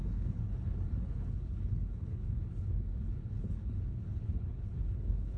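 A car driving, a steady low rumble of road and engine noise that drops away abruptly near the end.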